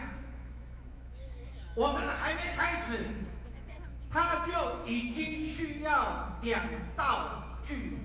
Ketagalan Boulevard, Zhongzheng District - Protest Speech
Protest Speech, The assassination of the former president who is professor of speech, Sony PCM D50 + Soundman OKM II
Zhongzheng District, Taipei City, Taiwan, 18 August